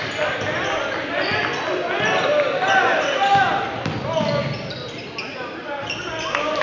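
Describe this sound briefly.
Live gym sound of a basketball game: indistinct voices of players and spectators calling out, with the basketball bouncing on the hardwood floor.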